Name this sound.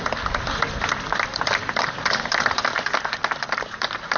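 crowd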